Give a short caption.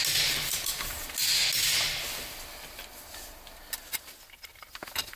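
Lug wrench work on car wheel bolts: scattered metal clicks and clinks of a torque wrench, socket and breaker bar on the bolts.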